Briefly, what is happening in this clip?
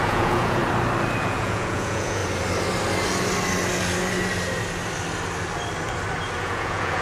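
Street traffic: cars driving past close by.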